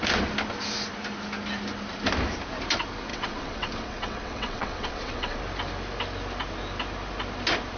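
A bus's turn-signal indicator ticking steadily, about three ticks a second, over the low hum of the engine heard from the driver's cab. A few sharper knocks cut in, the loudest about half a second in and another near the end.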